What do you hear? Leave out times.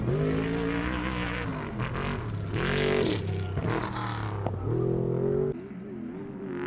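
Off-road race vehicles' engines revving hard as they drive the course, pitch rising and falling again and again with throttle and gear changes.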